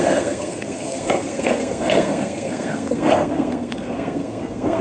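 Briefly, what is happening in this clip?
Homemade mini bike built from a Razor E300 electric scooter rolling along a sidewalk.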